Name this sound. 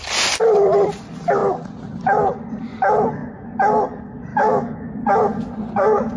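dog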